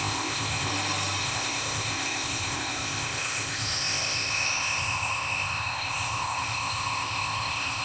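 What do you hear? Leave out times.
FDT6000 brake disc lathe running, turning a brake disc while its cutting tool skims the disc face, with a steady low hum from the machine throughout.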